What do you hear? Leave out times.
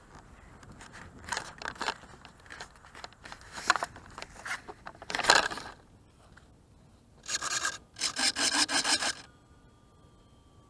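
Handling noise from a camera mounted on a model airplane as the plane is carried and set down on the grass: irregular rubbing and scraping against the airframe.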